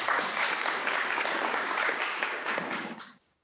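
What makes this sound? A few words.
applause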